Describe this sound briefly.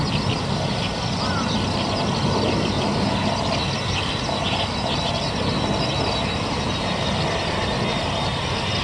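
Outdoor ambience with birds chirping over a steady hiss.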